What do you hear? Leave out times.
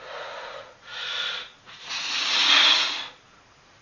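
A man breathing hard with the exertion of chin-ups: four heavy breaths, each louder than the last.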